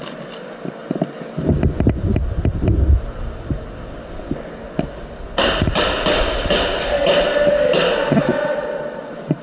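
Thumps, knocks and rattles of a player's movement and gear picked up close on a body-worn camera: a run of deep thumps about one and a half seconds in, then a stretch of hiss with many sharp clicks from about the middle.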